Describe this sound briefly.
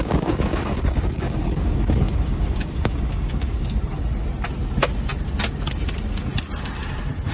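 The blast wave of the Beirut port explosion hitting a car: a sudden loud, low rumble.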